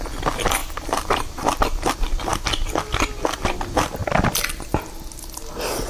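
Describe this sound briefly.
Chewing and wet mouth sounds of someone eating soft boiled dumplings dipped in chili sauce: a steady run of small wet clicks and smacks.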